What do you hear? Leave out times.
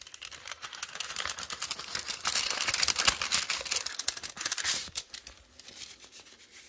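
A paper envelope being torn open and the paper inside rustled and unfolded.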